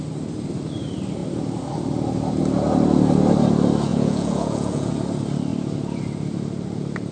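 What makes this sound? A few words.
vehicle engine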